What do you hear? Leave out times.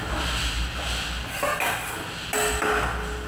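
Occasional sharp clinks and knocks of kitchen utensils and dishes, about seven in all, over a faint low hum.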